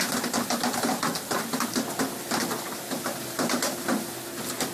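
Deck noise during tuna pole-and-line fishing: sea water splashing and hissing under a steady wash, with frequent sharp knocks and slaps.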